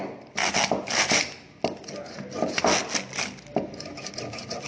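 Push-down spinning whisk being pumped by hand against a table, its metal wires and plunger mechanism giving a series of irregular clicks and clatters.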